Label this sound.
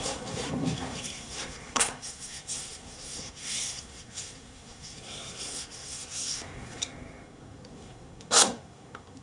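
scraping tool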